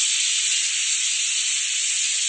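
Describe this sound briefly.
Stovetop pressure cooker whistling: a faint hiss of steam that flutters briefly.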